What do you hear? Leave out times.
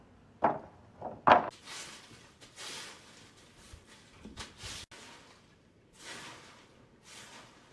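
Wooden construction boards being handled on sawhorses, knocking and thudding against each other and the wood.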